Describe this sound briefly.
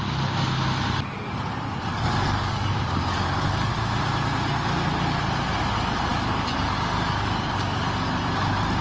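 Engine of a tracked armored vehicle-launched scissor bridge on a tank chassis, running as it maneuvers.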